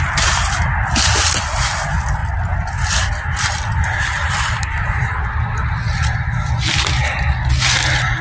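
Footsteps crunching and rustling through dry fallen leaves, in irregular steps, over a low rumble of wind on the microphone.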